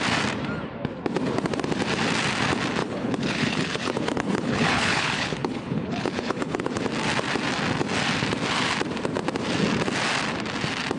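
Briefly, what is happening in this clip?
Aerial fireworks display: a dense, continuous barrage of shell bursts, bangs and crackle with no pauses.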